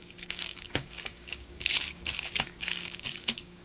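A stack of paperback manga volumes being handled and shuffled by hand: repeated short rustling and crinkling of paper and covers, with a few light taps as the books knock together.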